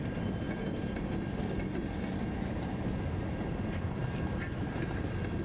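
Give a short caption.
Loaded freight gondola cars rolling past close by: steady wheel-on-rail rumble with clickety-clack over the rail joints and a faint thin squeal from the wheels.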